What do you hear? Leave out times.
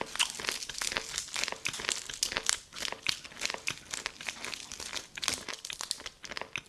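Close-miked ASMR crunching and chewing of something brittle, played as the biting and eating of a paintbrush. It comes in two long runs of dense crackling.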